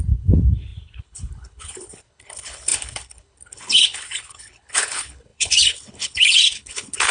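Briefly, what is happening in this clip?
Budgerigars chirping in short, scattered calls, with a few low bumps of handling noise.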